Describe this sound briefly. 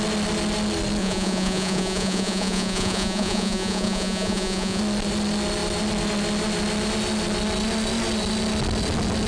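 Aosenma CG035 quadcopter's motors and propellers humming loudly and steadily, the pitch shifting slightly as the throttle works, picked up by a camera strapped to its own frame. Wind buffets the microphone.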